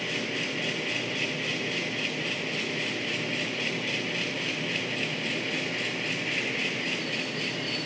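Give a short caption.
N-scale model freight train of covered hopper cars rolling along the track: a steady rushing rattle of small wheels on rail.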